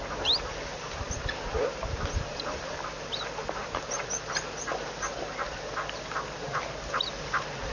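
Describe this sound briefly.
Birds calling.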